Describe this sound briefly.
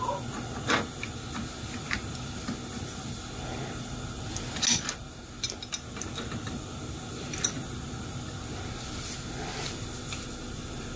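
An adjustable wrench being fitted and refitted on the square shank of a tap while hand-tapping a hole.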